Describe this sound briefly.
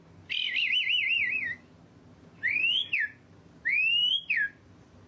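Caged pied myna singing loudly in repeated phrases. It opens with quick sweeping notes.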